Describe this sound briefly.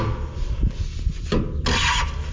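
Metal filter wrench clicking and scraping on a skid loader's spin-off hydraulic filter as the filter, too tight to turn by hand, is wrenched loose and unscrewed. Scattered sharp clicks.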